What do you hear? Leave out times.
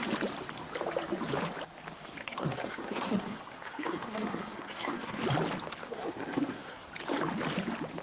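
Canoe paddle strokes in calm, shallow river water.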